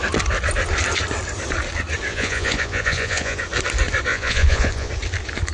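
A dog panting rapidly and steadily, with a few sharp crunching footsteps on a dirt trail.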